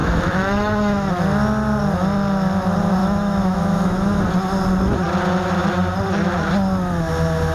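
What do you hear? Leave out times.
Blade 350 QX quadcopter's four brushless motors and propellers buzzing, heard from the aircraft itself; the pitch wavers and several tones cross and beat against one another as the motors change speed to steer.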